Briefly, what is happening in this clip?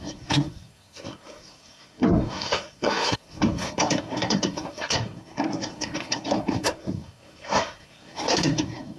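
Irregular small clicks, taps and scrapes of hands fitting the starter cable's terminal and threading a nut onto a terminal stud of a riding mower's starter solenoid.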